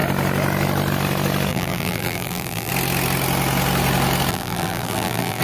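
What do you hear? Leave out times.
Mahindra 575 DI XP Plus tractor's 47 hp diesel engine running steadily at working speed, driving a 100 hp wheat thresher, with the thresher running along with it. The engine is under heavy load from a thresher larger than it is rated for.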